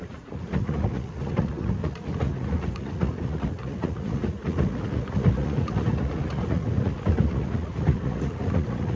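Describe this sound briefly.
Pedal boat moving through water, with an uneven low rumble of wind buffeting the microphone over the churning water.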